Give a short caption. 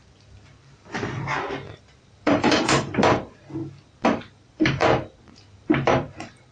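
A spatula stirring and tossing a chicken and broccoli stir fry in a frying pan.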